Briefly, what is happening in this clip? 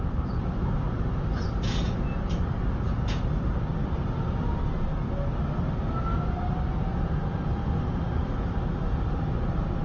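Hanshin 5500-series electric commuter train running, heard from inside the front of the car.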